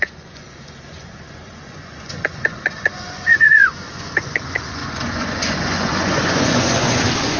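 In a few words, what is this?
vehicle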